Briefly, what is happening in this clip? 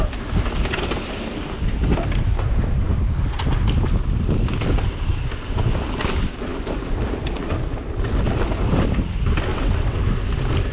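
Wind buffeting an action camera's microphone over the tyre rumble and clatter of a mountain bike rolling fast down a dirt trail, with frequent knocks and rattles from the bumps.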